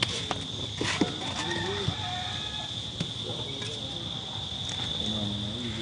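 Steady high-pitched drone of insects, with a few light clicks and knocks near the start and about a second in.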